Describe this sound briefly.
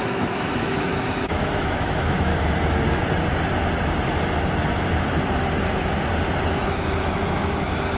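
Heavy tracked excavators' diesel engines running steadily under hydraulic load, the Cat 320 working beside a Hyundai long-reach excavator mired in mud.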